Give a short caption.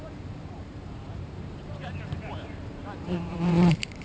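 Players' voices calling out across an open soccer field.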